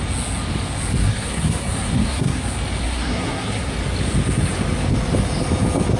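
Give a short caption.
Construction-site ambience.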